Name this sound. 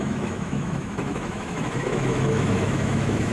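vehicle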